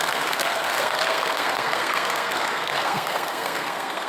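Congregation applauding, a steady patter of many hands that slowly fades, with a few scattered voices mixed in.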